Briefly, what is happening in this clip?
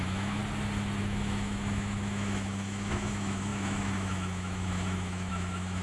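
Komatsu PC300 excavator's diesel engine running steadily as it works, its pitch shifting a little up and down under changing load.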